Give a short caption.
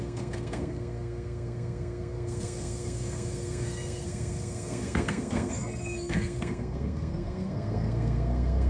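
City bus heard from inside, idling at a stop.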